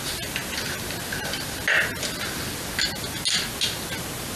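Scattered light clicks and taps from hands handling an alloy handlebar, its stem clamp and cables. The sharpest knock comes about two seconds in, with a quick cluster of clicks near three and a half seconds.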